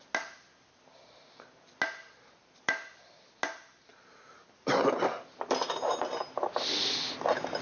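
Four hammer blows, about a second apart, tapping a Ford Model T flywheel down onto the crankshaft, where it goes on tight; each strike rings briefly. From about five seconds in there is an irregular metallic clatter of tools being rummaged in a tool tray.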